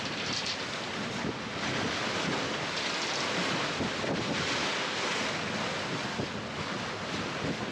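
Wind buffeting the microphone over the wash of sea water around a sailing catamaran under way, in irregular gusts.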